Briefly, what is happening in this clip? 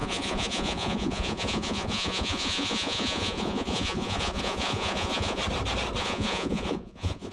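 Coarse sandpaper rubbed by hand in quick back-and-forth strokes over a plastic kayak hull, roughening the surface to give it a key for fibreglass. The rasping runs on steadily, stopping briefly a few times.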